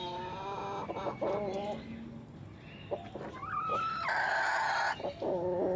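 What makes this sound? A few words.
chicken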